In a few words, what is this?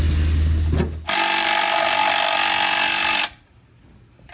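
drill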